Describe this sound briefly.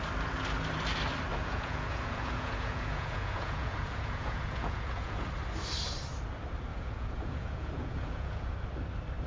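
Diesel semi truck driving.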